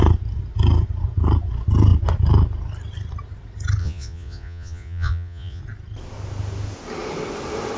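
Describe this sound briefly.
A long-haired cat purring right against the microphone, a low purr that swells in rhythmic pulses with each breath, mixed with the scratchy rustle of fur brushing the phone.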